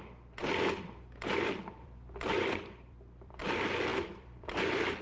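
Food processor pulsed in short bursts, about five pulses of roughly half a second each with brief pauses between, chopping cannellini beans and black olives in olive oil into a chunky spread.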